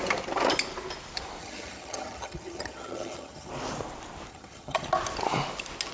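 Light clicks and rattles of gloved hands and tools working on an engine's wiring and fittings, with a few sharper clicks about four and a half and five and a half seconds in.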